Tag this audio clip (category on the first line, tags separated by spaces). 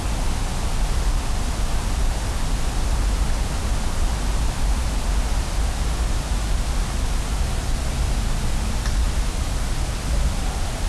Soundscapes > Nature
alice-holt-forest artistic-intervention Dendrophone phenological-recording sound-installation weather-data